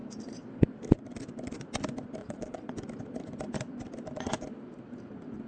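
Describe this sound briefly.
Computer keyboard keys clicking in an irregular run as text is typed.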